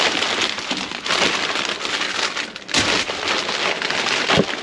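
Plastic-wrapped pepperoni packages, plastic bags and cardboard boxes rustling and crinkling as gloved hands rummage through a dumpster, with a couple of sharper knocks about three seconds in and near the end.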